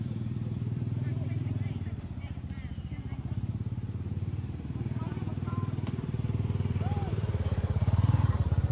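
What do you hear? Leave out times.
Motorcycle engine running steadily at low revs.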